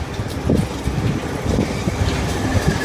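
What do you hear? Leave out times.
Carnival Ferris wheel running: a steady low rumble with irregular knocks and clunks from the ride's mechanism.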